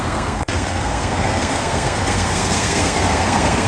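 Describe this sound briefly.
City traffic on rain-wet streets: a steady low rumble of engines with tyre hiss on the wet road.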